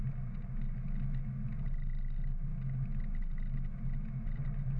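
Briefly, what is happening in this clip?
Ford Ranger pickup driving at a steady speed, heard from inside the cab: a steady low drone of engine and road noise.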